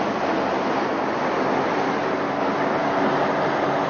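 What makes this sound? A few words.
ship engine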